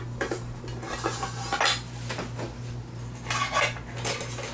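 Metal camping cookware being handled: pans with a folding handle knocking and clinking together as the nested set is taken apart. There are a few separate clanks, the sharpest about two seconds in and a small cluster near four seconds.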